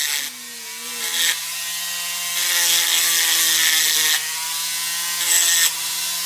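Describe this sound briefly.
Handheld rotary tool with a diamond burr grinding the edge of a metal casting. The motor whines steadily under a hiss that comes and goes as the burr touches the metal and lifts off, and the motor's pitch dips in places as it is loaded.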